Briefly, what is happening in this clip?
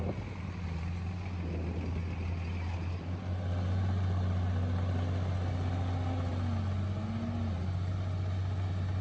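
Komatsu bulldozer's diesel engine running steadily.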